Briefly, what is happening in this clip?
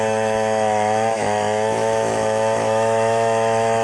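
Two-stroke petrol chainsaw with a long bar running at high revs, ripping a wooden plank lengthwise.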